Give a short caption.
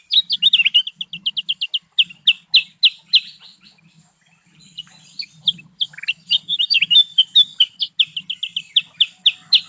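Bulbuls singing.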